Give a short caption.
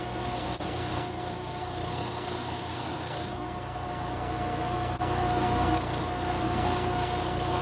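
An electric motor with a sanding drum on its shaft runs with a steady hum while a small piece of intarsia wood is pressed against the spinning drum in about five passes, each a rasping hiss of sanding as the piece is shaped.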